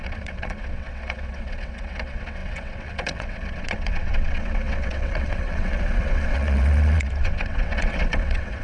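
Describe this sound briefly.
Land Rover Discovery 300 Tdi's four-cylinder turbodiesel engine running as it drives slowly off-road, heard as a low rumble from a camera on the bonnet, with scattered sharp knocks and clicks.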